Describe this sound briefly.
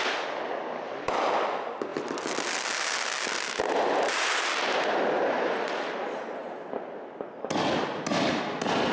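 Aerial fireworks bursting.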